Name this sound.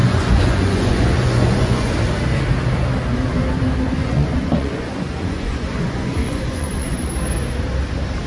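traffic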